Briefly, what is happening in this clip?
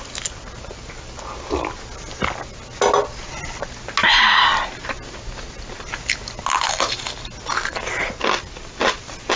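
Close-mic eating sounds: chewing and crunching food, a steady run of small wet mouth clicks and crunches.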